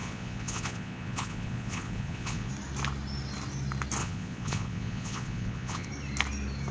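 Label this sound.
footsteps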